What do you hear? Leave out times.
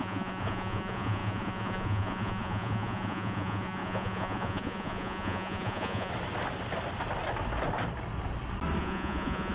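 Heavy diesel engine of construction machinery running under load.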